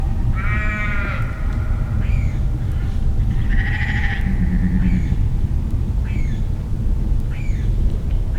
Beselich, Niedertiefenbach - sheep and owl, night ambience with plane drone
an owl (strix aluco, female) joins the sheep. unfortunately a plane is crossing.
(Sony PCM D50, Primo EM172)
Germany